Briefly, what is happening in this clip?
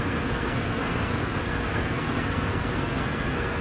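Steady rumble and hiss of machinery running, with a faint steady hum, unchanging throughout.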